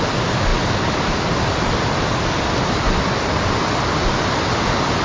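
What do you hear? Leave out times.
Steady rush of a swollen mountain river running high and fast over rapids.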